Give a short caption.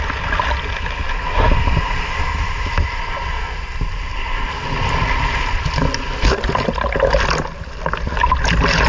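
Small sea waves washing up the sand and right over the microphone.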